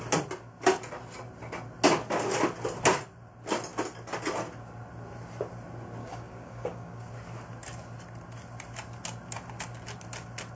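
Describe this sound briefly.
Clicking and knocking as a corded drill is fitted and fastened into a wooden jig.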